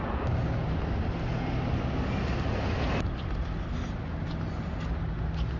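Street ambience: a steady low rumble of road traffic with a faint engine hum. About three seconds in, the sound abruptly thins and becomes duller.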